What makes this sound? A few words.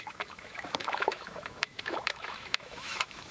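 fishing tackle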